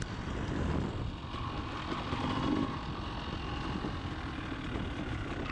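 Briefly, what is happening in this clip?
Dirt bike engine running at low trail speed, its revs rising and falling as the rider throttles along the singletrack.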